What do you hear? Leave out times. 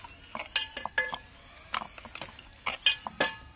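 Glass bangles clinking on a wrist while a wooden rolling pin rolls dough on a wooden board.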